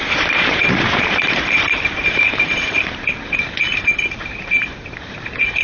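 Footsteps crunching through dry fallen leaves and twigs, with a thin high ringing from the dog's collar that comes and goes in short irregular pulses as the dog works through the undergrowth.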